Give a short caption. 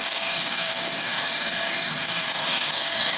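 Syma S33 coaxial RC helicopter flying: the electric motors and rotors make a whine whose pitch wavers up and down with the throttle.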